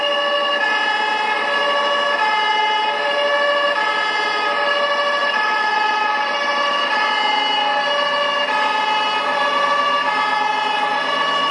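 Two-tone fire-engine siren from an RC model ladder truck's sound module, sounding continuously and switching back and forth between a high and a low note in the German Martinshorn style.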